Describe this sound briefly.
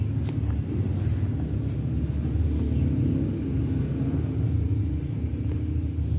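Steady low background rumble.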